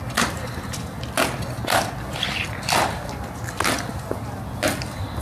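Ceremonial marching steps of an honour guard: hard boot heels striking stone paving in a slow, measured beat of about one strike a second, over a steady low rumble.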